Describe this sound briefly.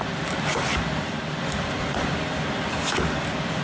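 Kitchen knife chopping peeled winter melon on a wooden cutting board.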